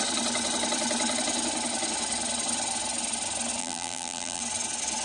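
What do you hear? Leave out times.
Gouge cutting California pepper wood on a spinning wood lathe: a steady, rough scraping as shavings come off the outside of the dish.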